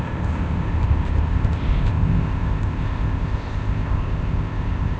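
Steady in-cabin road and engine noise of an Opel Astra G cruising on a highway, a low even rumble with no distinct events.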